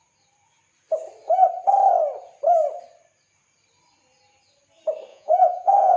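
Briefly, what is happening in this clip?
Spotted dove cooing.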